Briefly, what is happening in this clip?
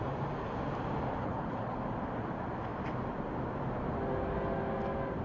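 Approaching diesel freight locomotive running steadily while its horn sounds four blasts in the grade-crossing pattern, long, long, short, long, the last one the longest.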